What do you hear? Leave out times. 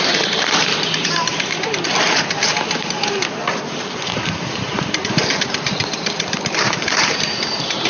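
Indistinct voices of people talking outdoors over steady background noise, with occasional sharp clicks.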